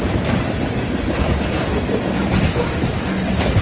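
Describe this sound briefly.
Freight train tank cars rolling past at speed: a steady rumble of steel wheels on rail, with a clickety-clack as the wheels cross the rail joints.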